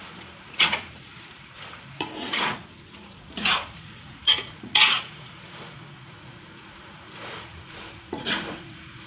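A spatula scraping and tossing fried macaroni around a wok in about seven uneven strokes, over a low, steady sizzle of frying.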